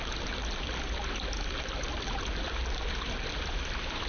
Forest Stream between Mekhanizatorov Settlement and Akhtyrka vilage, Moscow region. 11 Oct. 2021